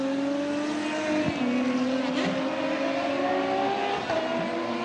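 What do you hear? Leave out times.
Ferrari race car engines running at high revs, the pitch climbing and dropping again and again through gear changes as the cars pass.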